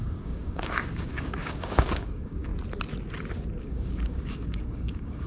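A backpack zipper pulled open in one quick rasp, followed over the next couple of seconds by rustling of fabric and gear with a few light clicks, then softer handling noise.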